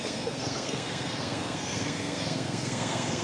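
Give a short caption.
Outdoor tree-canopy ambience: small birds chirping repeatedly in short high notes over a steady low hum.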